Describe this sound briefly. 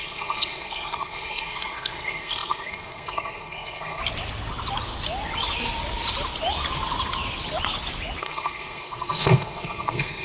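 A large knife chopping a red onion on a wooden board.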